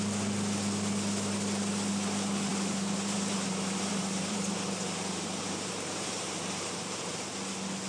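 Motorboat engine running at a steady cruise, a constant low drone under an even rush of wind and water.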